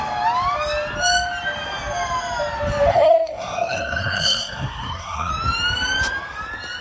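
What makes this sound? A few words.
siren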